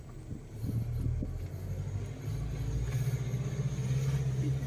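Car engine and tyre noise heard from inside the cabin while driving along a rough dirt road: a steady low hum that grows louder about a second in and again about two and a half seconds in, with a few light knocks about a second in.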